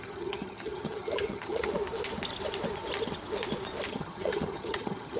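Jump rope slapping the dirt with each turn, sharp clicks about twice a second in a steady rhythm, with doves cooing in the background.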